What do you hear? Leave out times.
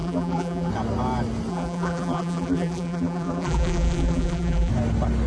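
People talking in Thai over a steady low hum from the car.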